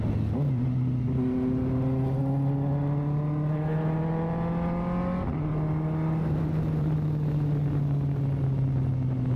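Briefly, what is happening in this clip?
Inline-four engine of a 2023 Kawasaki Ninja ZX-4RR, fitted with an SC Project exhaust, under way on the road. The revs climb and drop sharply at gear changes.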